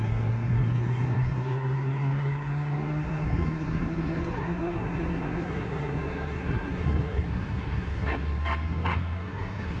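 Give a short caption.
A convoy of cars, mostly Volkswagen Sciroccos, driving past one after another, each engine rising in pitch as it accelerates away.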